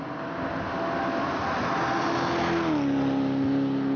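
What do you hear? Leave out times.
Mercedes-Benz 500 SLC Group 2 race car's 5.0-litre V8 engine at racing revs as the car climbs past.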